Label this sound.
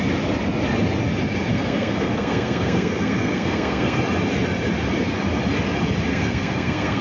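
freight train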